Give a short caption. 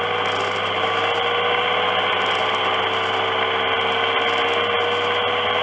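R G Mitchell Animal Rescue ambulance kiddie ride running.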